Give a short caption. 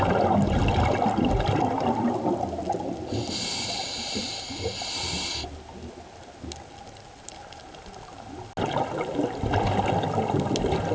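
Scuba diver's breathing through a regulator, heard underwater.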